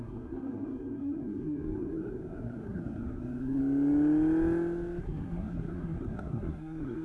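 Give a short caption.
1992 Honda CB750 Nighthawk's air-cooled inline-four, run through the stock exhaust with the mufflers removed.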